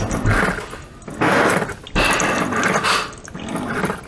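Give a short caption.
Keurig single-serve coffee maker brewing into a mug.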